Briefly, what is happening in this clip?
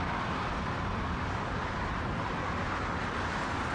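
Road traffic ambience: a steady wash of passing cars that swells and eases slowly, with no single vehicle standing out.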